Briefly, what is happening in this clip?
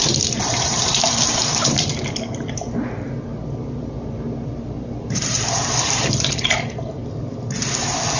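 Bathroom sink faucet running.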